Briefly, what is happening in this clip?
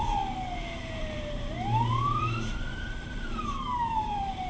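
Fire engine's wail siren, heard from inside the cab.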